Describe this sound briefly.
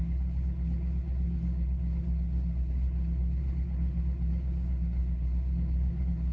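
Fuel-injected car engine idling steadily, heard from inside the cabin.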